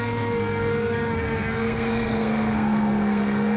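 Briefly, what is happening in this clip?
Sport motorcycle engine held at high revs, its pitch sliding up and down as the throttle changes.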